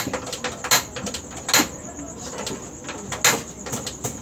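Metal cookware clanking: small frying pans knocking on a stainless gas stove top as they are handled, four sharp knocks with smaller clicks between.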